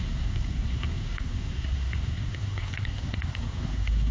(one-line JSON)
{"title": "Llanchidian Salt Marsh", "description": "Hydrophone recording of a single stem plant growing in the water.", "latitude": "51.63", "longitude": "-4.21", "altitude": "5", "timezone": "Europe/Berlin"}